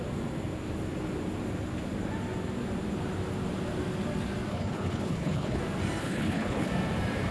San Francisco, Biñan, Laguna, Filippinerna - Home-karaoke and neighbourhood sunday evening
There is a home-karaoke party in the neighbourhood. People pass by by walking, in tricycles and in cars by the balcony from where I captured these sounds on a sunday evening. WLD 2016
Biñan, Laguna, Philippines, 17 July 2016